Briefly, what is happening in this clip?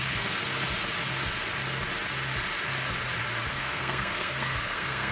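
Red-hot metal ball dropped into a glass of gummy worms.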